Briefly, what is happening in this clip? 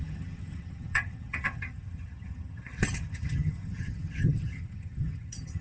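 Handling noise with small scattered metallic clicks and taps as brass fittings are threaded by hand into an aluminium radiator tank, over a constant low rumble.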